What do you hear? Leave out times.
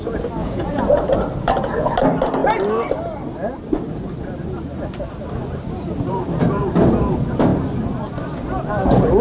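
Indistinct talk and chatter of spectators close to the microphone.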